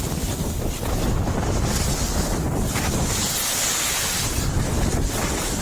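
Wind buffeting the microphone of a camera moving downhill on skis, a steady low rumble, with the hiss of skis sliding over packed snow that grows louder in the middle.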